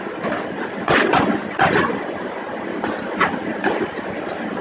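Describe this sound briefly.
Computer mouse clicks, about a dozen short sharp clicks, some in quick pairs, over a faint steady hiss.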